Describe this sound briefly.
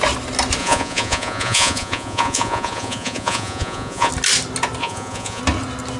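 Irregular clicks and knocks of a screwdriver and small metal parts as the transport deck is unscrewed and lifted out of a DAT recorder's chassis.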